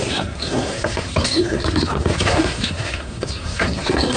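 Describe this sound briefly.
Chickens in a yard: wings flapping, clucking and short high chirps among scuffling clicks.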